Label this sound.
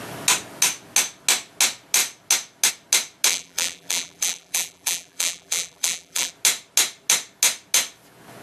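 hammer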